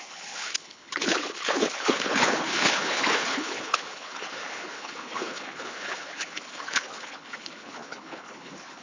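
A person plunging into a swimming pool about a second in: a splash, then water churning and lapping against the pool edge. It slowly dies down as the swimmer moves underwater.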